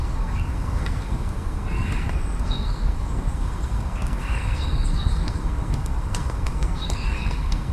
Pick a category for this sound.
Soundscapes > Other